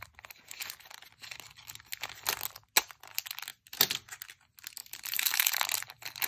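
Thin clear plastic packaging crinkling and tearing as it is worked open by hand and with a craft knife, with many short sharp crackles and a denser stretch of crinkling about five and a half seconds in.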